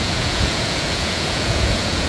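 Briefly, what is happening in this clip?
Strong wind blowing through trees, a steady rushing noise, with gusts buffeting the microphone as a low uneven rumble.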